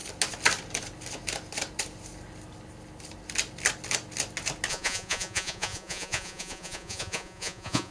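Tarot deck being shuffled by hand: a run of light, irregular card clicks and taps, several a second, with a short lull about one and a half seconds in.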